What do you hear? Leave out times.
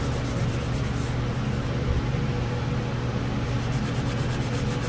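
Dry hand sanding of aerosol primer on a small plastic model hood, using an abrasive sheet on a foam hand pad: a continuous scratchy rubbing from back-and-forth strokes.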